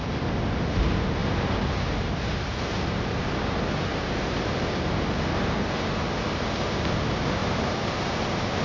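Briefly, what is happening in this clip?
Water running steadily from a tap into a washbasin, a constant even rush during face washing.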